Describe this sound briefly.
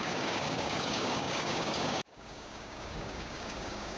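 Coin-sized hail and heavy rain pelting wet asphalt: a dense, steady hiss and patter.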